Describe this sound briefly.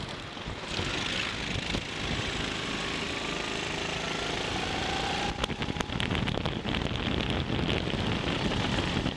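Racing kart engine heard from an onboard camera at race speed. Its pitch climbs slowly several times as it revs out down the straights, under a heavy rush of wind on the microphone.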